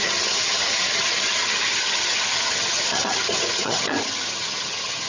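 Marinated meat and tomatoes hitting hot oil and fried onions in an aluminium pot, sizzling steadily as they fry. Two short knocks sound about two and a half and three and a half seconds in.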